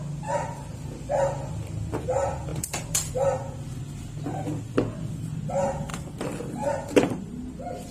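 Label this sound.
dog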